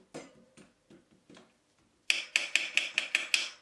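A hand tool tapping on a Shimano hydraulic STI brake lever body and its hose: a few light taps, then a quick run of about eight sharper taps near the end. The taps knock trapped air bubbles loose during a bleed with a mineral-oil funnel in the bleed port.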